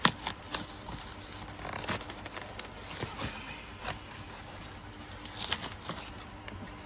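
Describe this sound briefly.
Cardboard box and its plastic wrapping and tape being pulled open and handled: irregular crackling, rustling and scraping, with a sharp crack or snap now and then.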